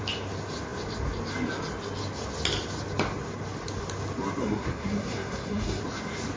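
Paintbrush rubbing paint onto paper in short strokes, a soft scratchy brushing, with two small clicks about two and a half seconds in.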